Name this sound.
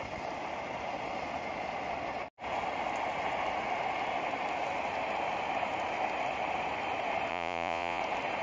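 frying pan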